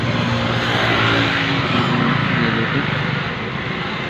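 Steady running noise of an engine or machine, with faint voices in the background.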